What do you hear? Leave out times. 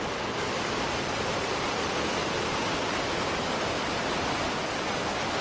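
Waterfall pouring over rock ledges.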